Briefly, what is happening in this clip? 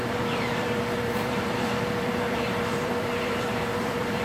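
Over-the-range microwave oven running, a steady electrical hum.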